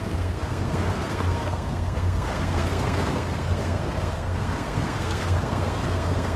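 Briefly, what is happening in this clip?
Water rushing and splashing along the hull of a moving boat, steady throughout, over a continuous low rumble.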